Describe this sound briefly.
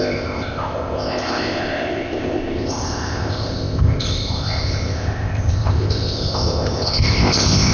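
Indistinct voices echoing around a large sports hall during a basketball game, with a basketball bouncing on the wooden court.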